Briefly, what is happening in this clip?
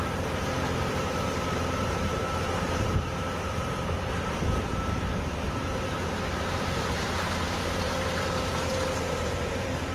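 Cat 390F L hydraulic excavator working under load, its C18 diesel engine and hydraulics running with a steady whine as it digs and swings.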